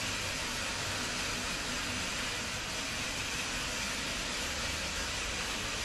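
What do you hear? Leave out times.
Roller-die wire drawing machine running steadily, its capstan drums turning and the wire feeding through the rolling cassette dies under a spray of drawing lubricant. The noise is loud and even throughout, with no change in speed.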